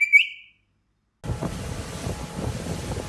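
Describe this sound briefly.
A cockatiel whistling two short phrases of rising, stepped notes. Before it comes outdoor noise with two sharp knocks.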